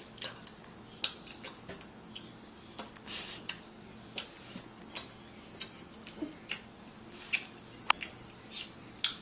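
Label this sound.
dog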